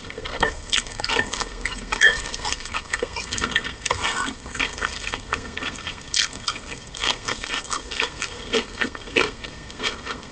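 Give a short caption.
Close-miked chewing of spicy wide hand-pulled Shanxi noodles.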